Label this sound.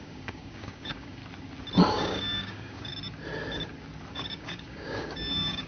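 pinpointer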